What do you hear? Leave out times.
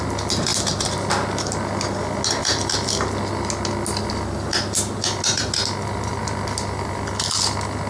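D2 steel blade of an LT Wright Patriot fixed-blade knife shaving curls off a wooden stick: short, sharp scraping cuts at irregular intervals.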